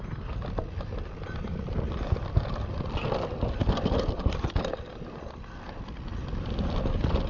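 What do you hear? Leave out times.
Mountain bike riding down a dirt forest trail.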